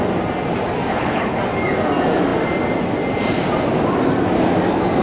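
Steady rumbling noise with indistinct voices in the background.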